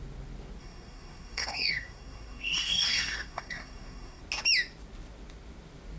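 Blue-headed pionus parrot giving three short calls, each falling in pitch. The middle call is rougher and the last is the loudest.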